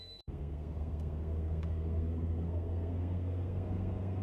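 Steady low drone of a car being driven, heard from inside the cabin: engine and road noise. It starts abruptly about half a second in, after a short quieter stretch.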